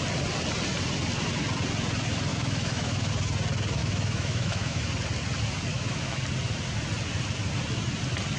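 Heavy rain pouring onto a flooded, rocky stream: a steady hiss of rain and running water with a low rumble underneath, swelling slightly midway.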